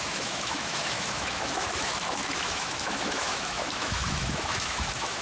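Floodwater flowing and lapping over a flooded street, a steady even wash of water, with a short low rumble about four seconds in.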